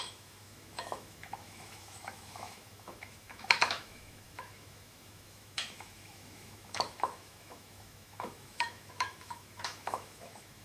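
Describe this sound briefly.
Handwheel of an old manual milling machine turned back and forth by hand, with irregular metallic clicks and knocks, some ringing briefly, from the table's lead screw and nut taking up their play.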